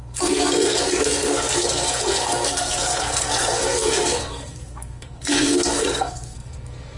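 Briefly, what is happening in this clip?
Toilet flushing.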